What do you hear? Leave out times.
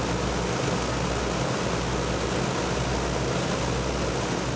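Rolls-Royce Griffon V12 piston engines of an Avro Shackleton Mk 2 running steadily on the ground, their contra-rotating propellers turning, during a static engine run.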